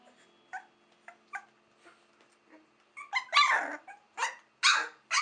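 Three-week-old Olde English Bulldogge puppies yipping and crying. A few faint, short yips come first, then from about three seconds in a run of loud yelps, several a second.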